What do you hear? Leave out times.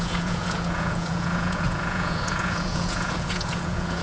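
Steady low hum of a room air conditioner.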